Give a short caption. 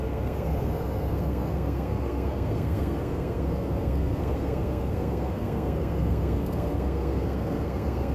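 Heavy truck cruising at highway speed, heard inside the cab: a steady, loud low engine drone mixed with road noise.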